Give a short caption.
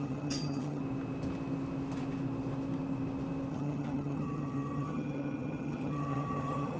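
Metro train running.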